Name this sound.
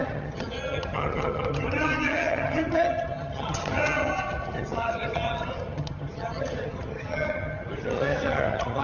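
crowd shouting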